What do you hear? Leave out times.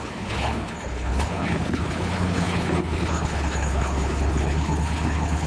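Engine of a rock-crawling Toyota FJ40 Land Cruiser revving up and down as it climbs over boulders.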